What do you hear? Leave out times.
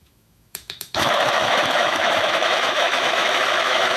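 Cuisinart ICE-30BC ice cream maker running.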